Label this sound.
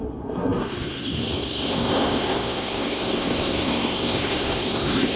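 cutting torch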